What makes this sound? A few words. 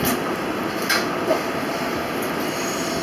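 forklift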